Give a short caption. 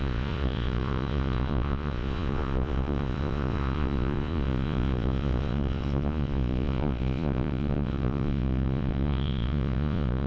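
Steady road noise of a vehicle moving through city traffic: engine, tyres and wind on the camera microphone, one even drone throughout.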